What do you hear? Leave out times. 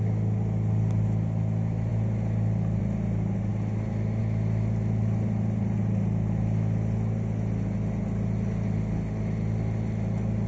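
Small motorboat's engine running steadily, a low even drone while the boat is under way.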